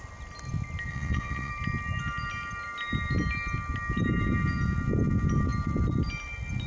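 Wind chimes ringing, many long tones at different pitches struck one after another and left to ring, over a low rumbling noise that grows louder about three and a half seconds in.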